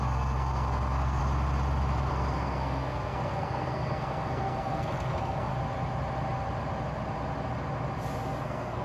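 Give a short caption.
Gardner 6LXB six-cylinder diesel of a Bristol VRT double-decker bus, heard from inside the bus, pulling loudly at steady revs.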